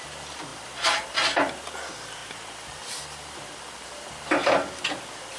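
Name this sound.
hydraulic cylinder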